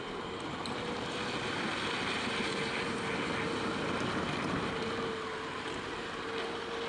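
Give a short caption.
Battery-powered ride-on toy car's electric motor and gearbox whining at a steady pitch, with hard plastic wheels rolling noisily over asphalt.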